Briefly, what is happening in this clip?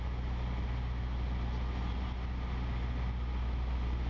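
Cessna 172's piston engine and propeller droning steadily in cruise, heard inside the cabin with a rush of airflow noise.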